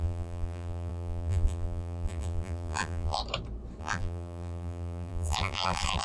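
Computer keyboard keystrokes, faint: one click at the start, a few separate key presses about three to four seconds in, then a quick run of typing near the end as a terminal command is entered.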